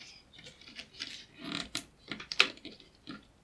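Irregular small plastic clicks and scrapes from ribbon-cable connectors and their latches being handled on a circuit board, with a few sharper clicks in the second half.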